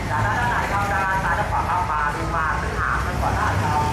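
Street traffic: a steady low engine rumble from passing vehicles, with indistinct voices of people talking over it.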